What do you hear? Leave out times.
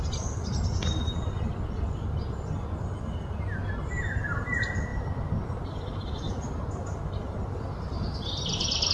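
Outdoor birdsong.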